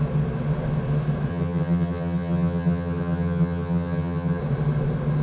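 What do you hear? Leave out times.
Steady mechanical hum with a strong low drone, running unchanged throughout, from the snowcat's hydronic heater running.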